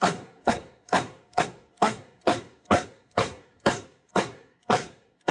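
Hammer blows knocking at a wheel bearing to drive it out of a motorcycle's rear sprocket carrier (cush drive hub): about a dozen evenly spaced strikes, roughly two a second, each with a short metallic ring. The bearing is not shifting under the blows.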